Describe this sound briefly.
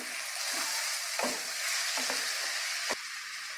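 Chopped tomatoes, onions and carrots sizzling in a steel pan while a wooden spatula stirs them, with a few short scrapes against the pan.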